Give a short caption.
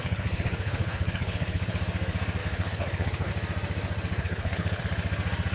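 Honda PCX 125 scooter's single-cylinder four-stroke engine idling steadily.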